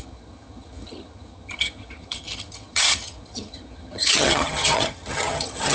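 Beyblade spinning top launched into a clear plastic stadium about four seconds in: a sudden clatter, then a fast whirring rattle as it spins and scrapes around the bowl. Before that come faint clicks of the launcher being handled.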